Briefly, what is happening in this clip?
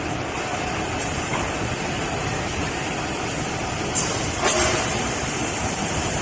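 Stretch-wrap film casting line running: a steady machine drone with a thin whine.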